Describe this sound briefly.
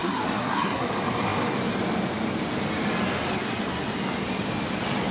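Vintage Lisbon Remodelado tram running along street rails, its wheels and running gear rumbling over steady city traffic noise.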